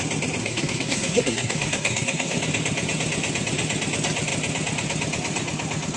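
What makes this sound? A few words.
backhoe loader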